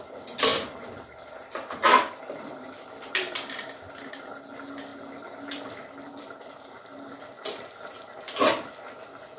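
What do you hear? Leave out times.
Metal tongs clinking and knocking against cooking pots as cooked spaghetti is lifted and moved between them. The knocks are sharp and scattered, some in quick clusters, over a faint steady background hum.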